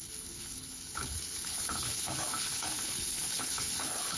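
Sliced onion, garlic and green capsicum sizzling in butter in a nonstick frying pan as they are stirred. From about a second in, the sizzle gets louder and short scrapes and taps against the pan come through.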